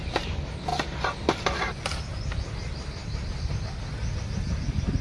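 Light clicks and scrapes of a metal slotted spoon against steel trays as rice is scooped and pushed into the goat, over a low outdoor rumble, with a faint rapid high chirping in the second half.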